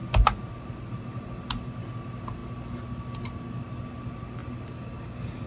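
A few separate clicks of computer keys: a pair about half a second in, single clicks near two seconds and two and a half, and a quick pair a little past three seconds. A faint steady electrical hum runs underneath.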